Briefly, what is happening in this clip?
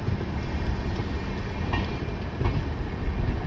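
Passenger train of LHB coaches rolling past close by: a steady rumble with the wheels clicking over rail joints.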